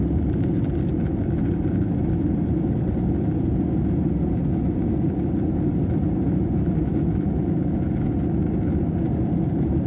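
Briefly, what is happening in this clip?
Jet airliner's engines heard from inside the cabin: a steady low engine noise while the plane rolls.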